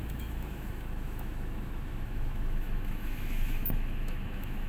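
Car driving slowly, its engine and road rumble heard from inside the closed cabin as a steady low drone. A single short click about four seconds in.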